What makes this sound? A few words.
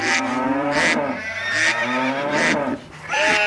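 farm animals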